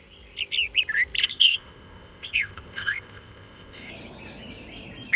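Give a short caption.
Red-whiskered bulbul singing in short bursts of quick, falling whistled notes, five phrases with brief pauses between them.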